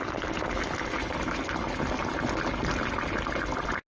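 Spicy tofu-and-tuna braise boiling in a pot, its thick red broth bubbling with a dense, steady crackle of popping bubbles. It cuts off suddenly near the end.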